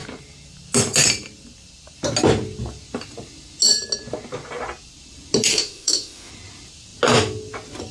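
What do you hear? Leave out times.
Metal clinks and knocks of a wrench and bolts on a steel mower deck's pulleys.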